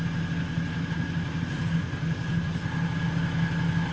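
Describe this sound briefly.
Mercedes-Benz Citaro C2 bus's turbocharged six-cylinder OM 936 diesel engine idling steadily, with a thin high whine running alongside.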